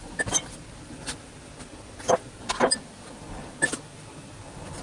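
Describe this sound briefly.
Scattered small clicks and taps of gilding tools being handled at the bench, around the gilder's cushion, with a faint room hiss between them.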